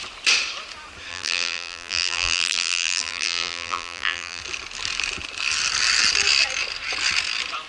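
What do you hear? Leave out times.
Metal carabiners and safety lanyard gear clinking and scraping against steel cable and rope while climbing across a rope net, in irregular sharp clicks and short rattles.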